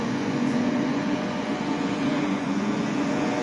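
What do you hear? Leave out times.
Scania street sweeper truck working: a steady hum from its engine and suction fan, holding one pitch, over the rushing of its sweeping brushes.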